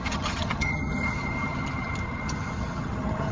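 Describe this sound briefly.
Steady low hum of a car cabin, with scattered small clicks and rattles as a foam takeout box is handled.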